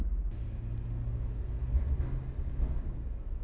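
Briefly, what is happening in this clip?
A steady low rumble with a few faint clicks and taps from fitting a SIM card into a smartphone's SIM tray.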